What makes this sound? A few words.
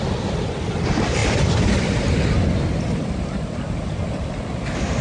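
ocean waves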